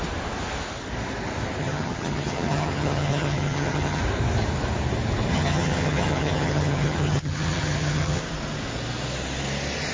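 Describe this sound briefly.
Trams running on a city street: a low rumble that swells as a tram passes close by.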